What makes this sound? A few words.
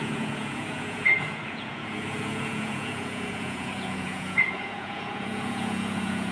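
truck engine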